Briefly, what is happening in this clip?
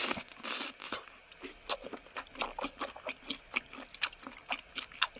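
Close-miked eating sounds of raw squid being bitten and chewed: rapid, irregular wet clicks and smacks.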